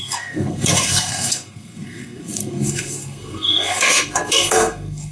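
Hand kneading a stiff, crumbly maida dough in a stainless steel bowl: fingers scraping and rubbing against the steel. There are a few sharp metallic knocks of the bowl about three and a half to four and a half seconds in.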